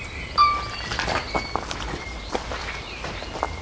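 Footsteps of a person walking slowly over grass and bare ground, a few soft irregular steps. Short high chirps of birds sound over them, the clearest one about half a second in.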